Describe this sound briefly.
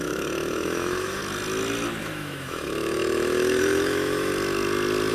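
Honda Astrea Grand's small single-cylinder four-stroke engine accelerating hard.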